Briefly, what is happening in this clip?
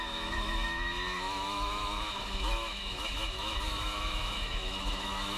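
Dirt bike engine heard from on board the rider's own bike.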